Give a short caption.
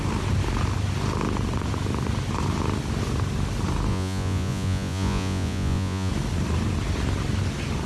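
Munchkin cat purring steadily, a low, fast rumble with no break, while it kneads contentedly.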